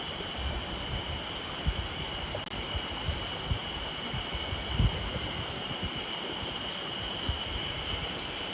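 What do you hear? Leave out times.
Mountain stream running over rocks in a steady rush, with a constant high-pitched hum above it and irregular low thumps.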